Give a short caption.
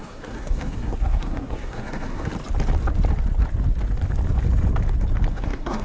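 Mountain bike rolling fast over loose slate and gravel: tyres crunching on stones, with the bike rattling and clicking over the rough ground and wind buffeting the microphone.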